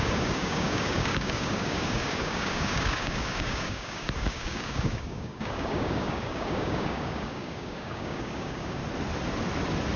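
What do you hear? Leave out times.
Breaking surf washing in around the waders' legs, swelling and ebbing as the waves roll in, with wind buffeting the microphone.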